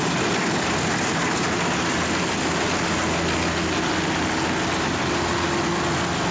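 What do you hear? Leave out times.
Kubota DC-93 rice combine harvester running steadily while it cuts standing rice: a constant engine drone mixed with the noise of its cutting and threshing machinery, holding one even pitch and level.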